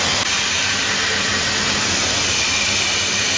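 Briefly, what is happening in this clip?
Vertical hydraulic baler's power unit, an electric motor driving a hydraulic pump, running with a steady, even noise.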